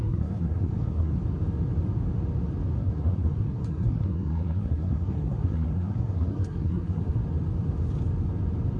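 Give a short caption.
Steady cabin noise of an Airbus A321-231 on approach, heard from a passenger seat: its IAE V2500 engines and the airflow make a low, even rumble with a faint steady hum above it.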